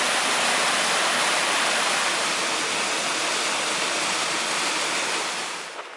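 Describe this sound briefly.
Small waterfall cascading over rocks into a stony creek.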